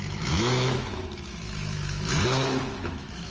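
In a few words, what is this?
car exhaust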